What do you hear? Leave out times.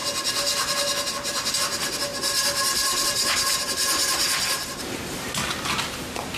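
Wooden rolling pin rolling strudel dough out on a cloth-covered worktop, giving irregular soft clicks and knocks.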